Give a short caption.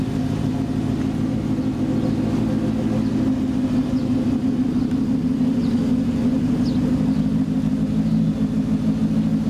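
The supercharged 5.4 L V8 of a 2009 Ford Mustang Shelby GT500, fitted with Bassani headers, an X-pipe and a side exhaust, idling steadily with a deep, even burble.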